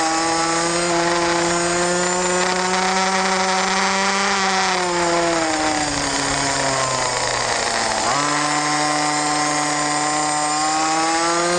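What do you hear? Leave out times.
Racing kart engine heard onboard through a lap.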